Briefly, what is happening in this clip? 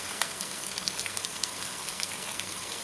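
Chicken pieces sizzling steadily as they fry in oil in a pan, with now and then a short click or scrape of a utensil turning them.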